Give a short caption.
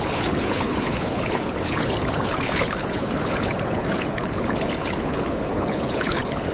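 Steady rush of river water, with wind buffeting the microphone.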